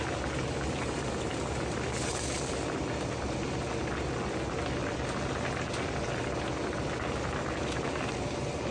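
Creamy mushroom sauce simmering in a skillet around pork chops: a steady soft bubbling with small scattered pops, and a brief hiss about one and a half seconds in.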